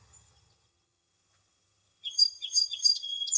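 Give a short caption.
Birdsong: many short high chirps and whistled notes over a faint low hum.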